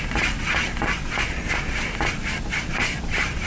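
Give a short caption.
Paintbrush scrubbing acrylic paint across a hardboard panel.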